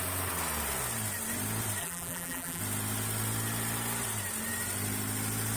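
Car engine idling after a cold start, its speed rising and dipping several times before settling briefly and dipping again.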